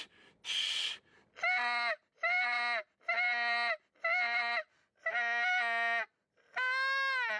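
Two breathy rushes of air, then a Canada goose call blown in a run of five tubey, buzzy notes, each about half a second to a second long. Near the end comes a longer note that slides down in pitch and then breaks over into a higher, steady tone.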